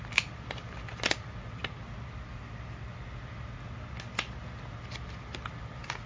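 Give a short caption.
Clear plastic wrapping crinkling and rustling while a phone charger and its coiled USB cable are unwrapped and handled, with scattered small clicks and taps.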